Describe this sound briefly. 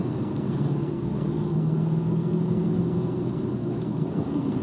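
Truck's diesel engine running as it drives, over steady road noise.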